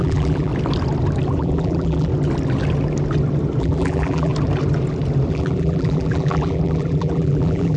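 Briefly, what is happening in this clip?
Steady low drone of a boat engine out on the water, with water lapping and small splashes at the rocky shoreline.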